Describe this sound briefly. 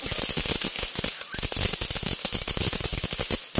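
Handheld crackling fireworks spraying sparks, giving a dense, continuous crackle of rapid small pops.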